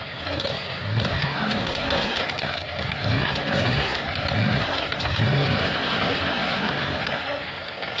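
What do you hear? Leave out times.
Homemade 4x4 ATV's 1.6-litre diesel engine revving up and down again and again as the machine crawls over brush and fallen branches, with many sharp cracks of branches snapping under the tyres.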